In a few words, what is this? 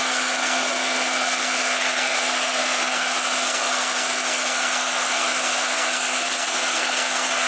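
hair dryer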